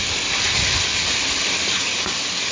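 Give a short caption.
Raw chicken pieces sizzling in hot oil with sliced onion and garlic as they are stirred, a steady frying hiss with a few sharp clicks. The chicken is being fried until it changes colour.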